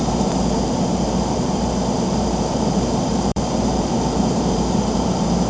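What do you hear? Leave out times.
Steady background hum and hiss, unchanging throughout and broken by a few brief dropouts.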